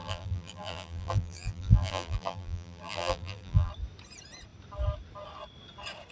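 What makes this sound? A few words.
RC car motor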